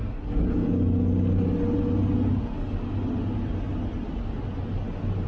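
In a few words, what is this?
truck engine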